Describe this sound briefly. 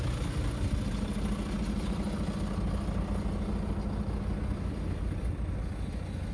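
Scania R 500 tractor unit's 13-litre six-cylinder diesel engine idling steadily.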